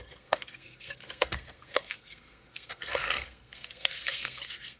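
Stampin' Seal tape-runner adhesive being run along a piece of cardstock: faint clicks and scrapes, with a short rasping stretch about three seconds in.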